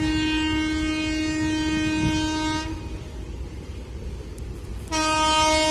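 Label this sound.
train horn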